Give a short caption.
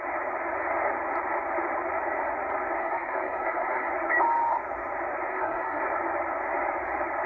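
Tecsun H-501X shortwave receiver in upper sideband mode giving steady static, hiss squeezed into the narrow single-sideband audio passband, while it is tuned up through the 13.3–13.5 MHz aeronautical band. A few brief steady tones pop up as the tuning passes signals.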